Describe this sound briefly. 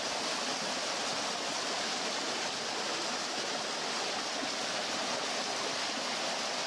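Small waterfall, with little water in the river, spilling thinly down a steep rock face: a steady rush of splashing water.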